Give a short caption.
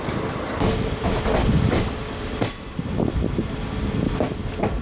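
Passenger coach wheels clattering over rail joints and points, heard through the open window of a moving express train, with a busy, uneven clickety-clack.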